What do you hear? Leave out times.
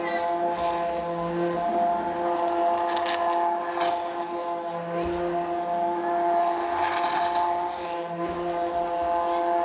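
Electric immersion blender running in a plastic pitcher, mixing chocolate milk powder into cold milk.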